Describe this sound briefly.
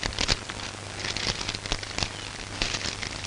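Paper crinkling and rustling in irregular crackles as a letter is pulled from its envelope and unfolded, over a low steady hum.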